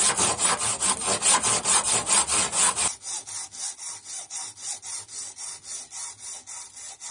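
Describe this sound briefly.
Hand tools worked in repeated back-and-forth strokes on a wooden hammer handle: a rasp shaping the handle.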